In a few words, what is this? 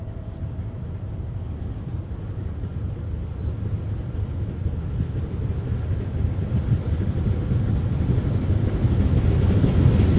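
steam train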